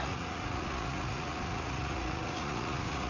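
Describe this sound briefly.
A small engine running steadily, a low, even drone with a constant hum above it.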